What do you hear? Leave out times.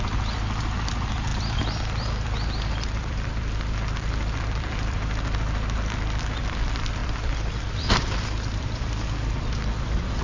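Steady light rain falling on pavement, an even wash of noise with a low rumble underneath.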